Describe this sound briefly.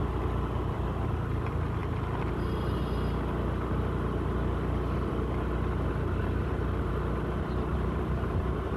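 Steady running noise from a vehicle travelling along a paved road: engine, tyre and wind noise.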